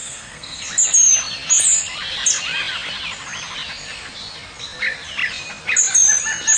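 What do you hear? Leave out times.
Several songbirds calling and singing together, with many short chirps and whistles.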